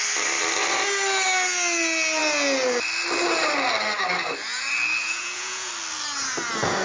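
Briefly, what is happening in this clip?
Dremel rotary tool with a cutoff wheel cutting notches into the edges of a fishfinder mount's base plate.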